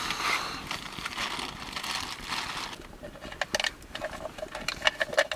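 A spoon scraping and knocking at peanut butter gone hard in the freezing cold. A rustling hiss comes first, then about halfway through a run of quick sharp scrapes and clicks.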